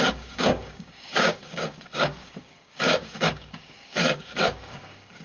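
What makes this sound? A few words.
knife on wood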